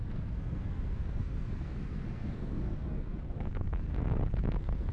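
Airflow from a paraglider in flight buffeting the camera microphone: a loud, low, steady wind rumble, with a few sharp crackles about three and a half seconds in.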